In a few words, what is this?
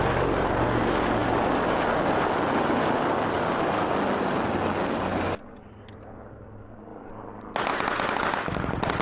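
gunfire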